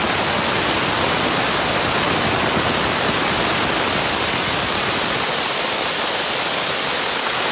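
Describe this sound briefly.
Dry-ice blasting nozzle firing a jet of compressed air and 3 mm dry-ice pellets at a wooden beam.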